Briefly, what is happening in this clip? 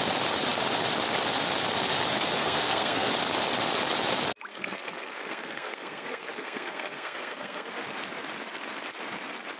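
Fast-flowing floodwater rushing and churning, a dense steady noise.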